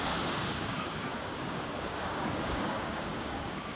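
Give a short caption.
Ocean surf breaking and washing up a sandy shore, a steady rush.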